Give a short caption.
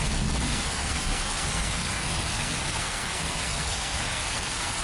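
Steady rain falling.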